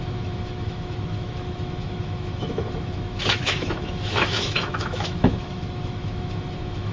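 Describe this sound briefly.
A kitten scrambling about on top of a wooden bookcase.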